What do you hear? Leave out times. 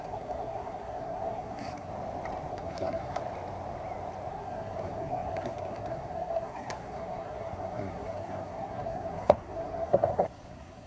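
A steady, slightly wavering drone as the fishing kayak moves over the water.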